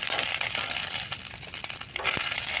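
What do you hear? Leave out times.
Mustard seeds, curry leaves and a dried red chilli sizzling in hot oil in an aluminium kadhai, with scattered crackles, the tempering (tadka) for a chutney. A spoon scrapes and clicks against the pan as they are stirred.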